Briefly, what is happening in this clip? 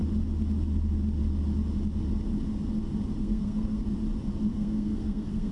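Steady cabin drone of a Boeing 777-300ER taxiing slowly, its GE90 engines at taxi power, with a pronounced steady hum and a low rumble.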